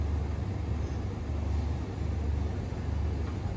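Steady low rumble of outdoor street background noise, with no distinct events.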